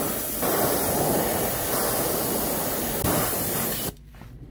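Airbrush spraying paint: a steady hiss of air and paint, which cuts off suddenly about four seconds in and starts again just at the end.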